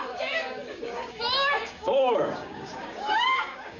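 Excited, indistinct voices and chatter in a large hall, with two high, rising exclamations, one about one and a half seconds in and one near the end.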